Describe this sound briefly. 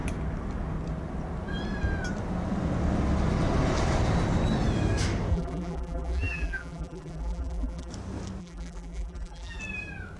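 Cat meowing.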